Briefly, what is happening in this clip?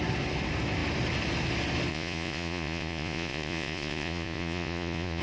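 Car interior while driving slowly: steady engine and road noise, with tyres running on a wet road.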